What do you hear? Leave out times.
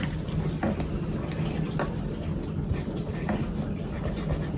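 Writing with a felt-tip marker on a plastic zip-top bag, with faint scratching and handling of the bag, and three short clicks.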